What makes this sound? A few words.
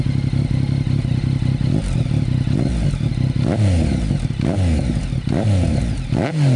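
motorcycle exhaust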